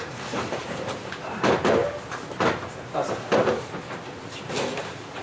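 Irregular footsteps and knocks from several people walking to the front of a room, about half a dozen separate thuds.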